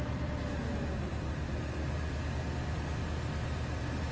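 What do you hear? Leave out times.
Cat 335 Next Gen excavator's diesel engine and hydraulics running steadily.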